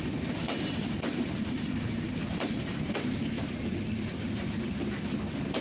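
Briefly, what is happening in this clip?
Bangladesh Railway Intercity passenger coaches rolling past close by: a steady, loud rumble of steel wheels on the rails.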